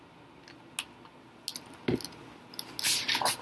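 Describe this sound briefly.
A picture book being handled.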